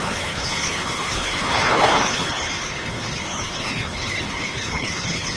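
Street ambience: a steady hiss of distant traffic that swells briefly about two seconds in, with small birds chirping repeatedly through the second half.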